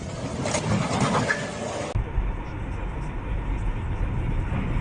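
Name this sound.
car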